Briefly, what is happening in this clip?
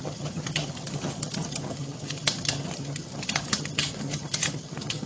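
Birch-log fire burning in a fireplace: a steady low rush of flame with many irregular crackles and pops.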